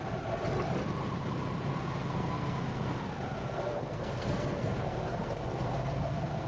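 An engine running steadily at idle, a low, even hum.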